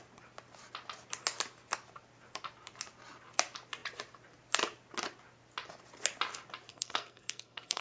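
Clear plastic protective film being peeled off an Apple USB SuperDrive, crinkling and crackling in irregular snaps.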